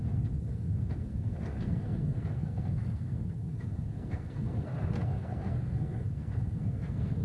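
Hi-rail truck running along the railway track: a steady low rumble of the truck and its steel rail wheels, with a few faint clicks of the wheels over rail joints, heard from inside the cab.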